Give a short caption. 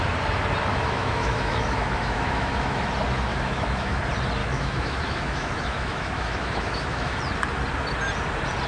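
Dassault Falcon 900EX business jet taxiing, its three Honeywell TFE731 turbofans running at low power as a steady distant rumble with a faint whine.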